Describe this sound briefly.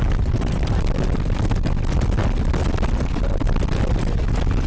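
Loud, overloaded rumble from a camera riding in a towed bike trailer: wind buffeting the microphone and the trailer jolting over the road. It goes on steadily, with many small knocks.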